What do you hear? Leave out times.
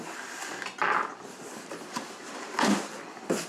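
Cardboard boxes scraping and rustling against each other as a long inner box is slid out of an outer shipping box, with a few short knocks.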